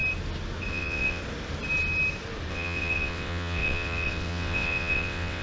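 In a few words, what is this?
reversing alarm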